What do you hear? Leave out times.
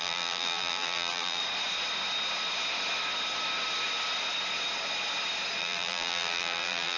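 F-35B Lightning II's jet engine running steadily at low power as the jet taxis on the flight deck: a constant rushing noise with a steady high whine on top.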